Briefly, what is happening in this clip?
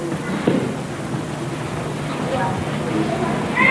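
Aikido throws and falls on the mat.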